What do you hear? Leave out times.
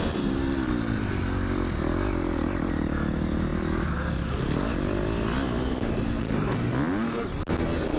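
Husqvarna motocross bike's engine ridden hard on a dirt track, revving up and falling back over and over as the throttle opens and closes through the turns, heard close up from a helmet-mounted camera.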